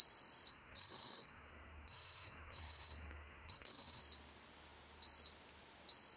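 Fluke 79-series multimeter's continuity beeper giving a really high-pitched single-tone beep each time the test probe tips touch, about nine beeps of uneven length and spacing as the probes are tapped together.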